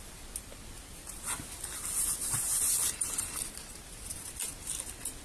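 Small paper pieces being handled and pressed onto a card on a craft mat: a soft rustle and a few light taps, with one sharper click about three-quarters of the way through.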